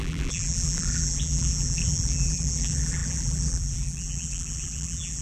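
Steady, high-pitched insect chorus that comes in about half a second in, with a series of short chirps near the end and a low rumble underneath.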